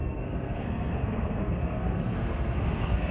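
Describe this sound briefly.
Jet airliner engines on landing approach.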